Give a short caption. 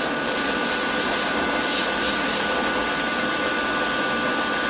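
Paint being sprayed onto a masked model car chassis: a steady motor hum with two steady tones, over which a hiss of spray starts and stops in short bursts.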